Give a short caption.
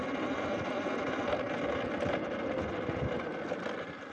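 Talaria electric dirt bike's motor and drivetrain whining while riding, the pitch slowly rising and falling with speed, with a few sharp knocks along the way.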